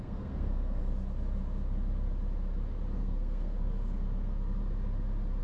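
Car driving along a gravel road, heard from inside the cabin: a steady low rumble of engine and tyres.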